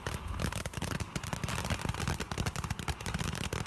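Mad Ox Lava Lamp cone fountain firework spraying sparks with a dense, fast crackle of many small pops.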